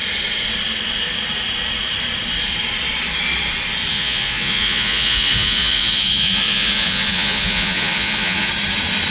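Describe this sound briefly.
Helicopter turbine engine spooling up during start: a steady whine that slowly rises in pitch and grows louder.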